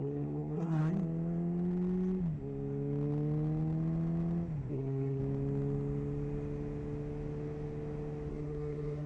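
Suzuki motorcycle engine pulling under acceleration, its note climbing, then falling sharply at two upshifts about two and a half and five seconds in. After the second gear change it runs at a nearly steady pitch.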